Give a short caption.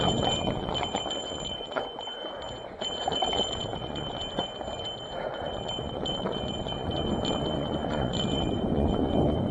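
Hardtail cross-country mountain bike rolling fast down a rocky dirt trail: tyres crunching over rocks and roots, and the bike rattling and clinking over every bump.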